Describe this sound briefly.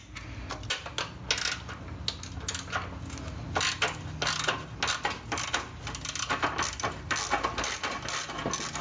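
9/16 socket ratchets clicking in quick runs as the lower front bolt of a motorcycle gas tank is worked loose.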